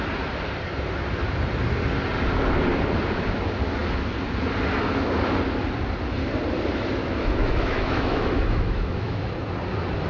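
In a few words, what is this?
jet engine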